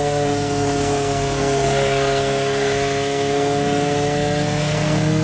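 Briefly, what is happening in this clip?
Triumph Spitfire Mk3's four-cylinder engine heard from inside the cabin under racing load, its revs rising slowly and steadily.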